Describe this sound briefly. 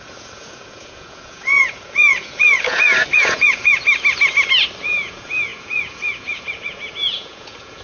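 Rufous-winged antshrike singing.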